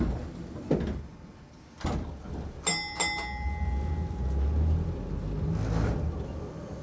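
Toden Arakawa Line tram's bell striking twice, ding-ding, the signal to depart, after a few knocks. The low rumble of the tram's motors then builds as it pulls away from the stop.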